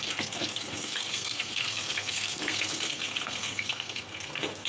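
Chicken wontons deep-frying in hot oil in a pan: a steady sizzle with many fine crackles.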